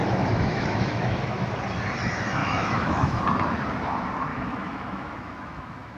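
A vehicle passing on the road, its noise fading steadily away.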